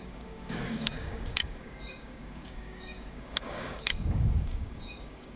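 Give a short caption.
Computer mouse clicking: about six separate sharp clicks at irregular intervals, with soft noise swells between them.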